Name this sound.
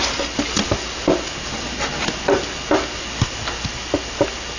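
picture frame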